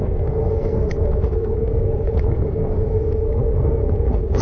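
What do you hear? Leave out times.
Wind rumble on a bicycle-mounted camera's microphone and tyre noise from a bicycle ride along a street, with a steady hum and a few sharp knocks.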